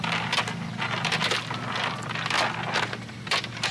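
A small engine running steadily under repeated scraping and clattering knocks as a cast net and its catch of fish are handled.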